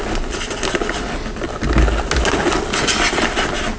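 Plastic bag of shredded cheese crinkling as it is shaken over the pot, with scattered crisp crackles and a light patter of shreds falling onto the pasta.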